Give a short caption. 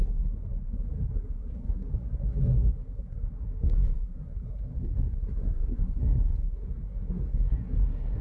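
Car driving along, with a steady low rumble of tyres and engine and a faint hum.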